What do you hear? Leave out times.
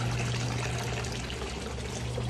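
Outdoor hot tub running: a steady low hum from its pump under water pouring and trickling.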